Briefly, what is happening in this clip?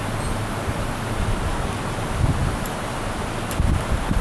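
Steady, fairly loud hiss of background noise.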